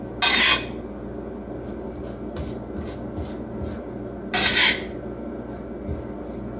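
Metal offset spatula scraping softened butter off a plate and spreading it over rolled-out dough. There are two short, loud scrapes about four seconds apart, with faint taps and soft smearing strokes between them.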